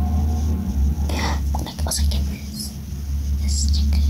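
A girl whispering softly in short breathy bursts, over a low steady hum.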